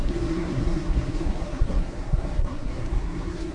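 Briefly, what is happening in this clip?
A motor vehicle engine running close by.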